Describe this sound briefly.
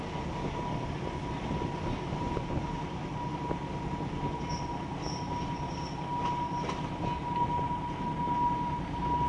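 Commuter train running along the track, heard from an open carriage window: a steady rumble of wheels on rail with one high squealing tone held almost throughout.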